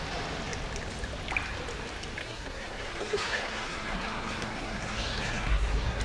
La Coupole Intérieur Helfaut, France - La Coupole - Intérieur
France métropolitaine, France, 16 February 2022, ~16:00